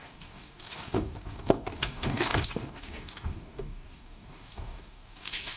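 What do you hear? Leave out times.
The door of a 1974 Dodge 600 truck being unlatched and swung open: scattered clicks and knocks.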